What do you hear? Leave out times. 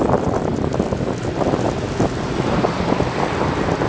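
Wind buffeting the microphone of a camera on a moving bicycle, a steady rush of noise with irregular gusts.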